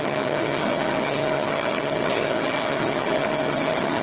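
Stone grist mill running and grinding grain: a steady, loud mechanical noise with a constant hum.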